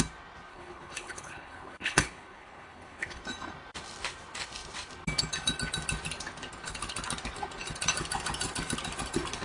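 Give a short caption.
A tonkatsu-sauce and apple-juice sauce bubbling in a small enamelled skillet, with a few clicks of a wooden spoon.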